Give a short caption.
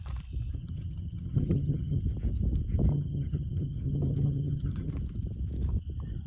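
Microfiber cloth rubbing and wiping over a car's dirty paint, with an uneven low rumbling noise that swells and fades and a few sharp clicks.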